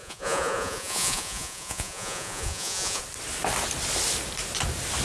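Footsteps and rustling of someone moving through a cluttered room, with scattered clicks and knocks; the sharpest knock comes about three and a half seconds in. A faint steady high tone runs underneath.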